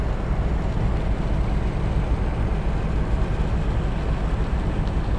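Boat engine running with a steady low rumble, heard from on board, with a hiss of water and wind over it.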